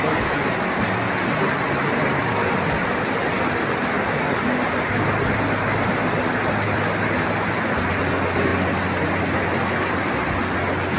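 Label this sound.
river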